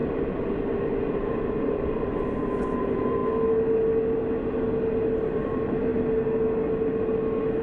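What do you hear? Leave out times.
Long double-stack container train rolling down a grade: a steady rumble of wheels on rail, with drawn-out whining tones over it that shift in pitch.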